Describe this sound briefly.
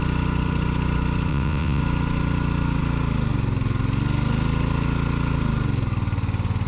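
Small petrol-engine water pump running steadily while pumping out a rock pool, water gushing from its outlet.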